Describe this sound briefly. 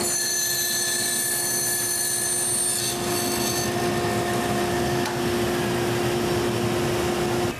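Laguna 14|12 bandsaw running and cutting a small circle in a block of wood on a pivot circle jig. A steady motor hum runs throughout.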